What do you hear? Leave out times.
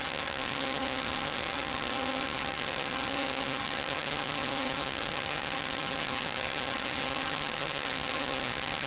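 Steady electrical hum over constant hiss.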